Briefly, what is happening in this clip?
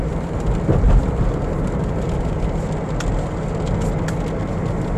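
A car driving on the highway: steady engine and road noise.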